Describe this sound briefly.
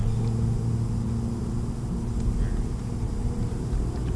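A boat motor running with a steady low hum.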